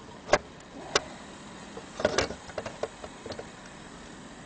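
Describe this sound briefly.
Sharp clicks and light knocks at uneven spacing, some much louder than others, around a key-wound Hermle Westminster wall clock's wooden case, with the clock's movement ticking among them. No chime sounds.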